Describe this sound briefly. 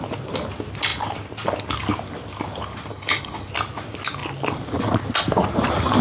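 Two people chewing chicken curry and rice, with many short, irregular mouth clicks and smacks.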